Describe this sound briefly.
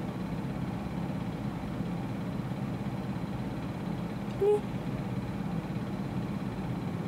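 Steady low hum of room noise.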